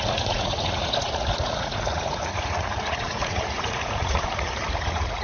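Water trickling and pouring steadily from the bowls of a tiered outdoor garden fountain into its basin, with a brief break just before the end.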